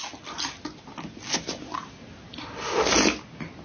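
Close-up mouth noises of a person eating: wet chewing clicks and smacks, then about three seconds in a louder, half-second slurp from a bowl of soup.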